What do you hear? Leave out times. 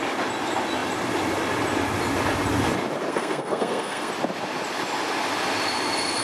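Freight train of covered wagons rolling past with steady wheel and rail noise.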